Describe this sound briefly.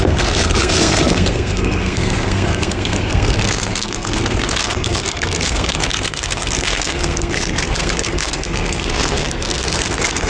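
A dog eating from a plate at close range: a continuous run of small crackling clicks over a low rumble.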